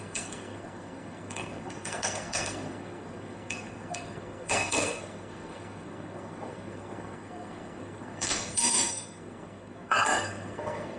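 Kitchen utensils and dishes clinking and knocking as they are handled and set down, in a series of separate sharp knocks with quiet between them, the loudest about eight and a half seconds in.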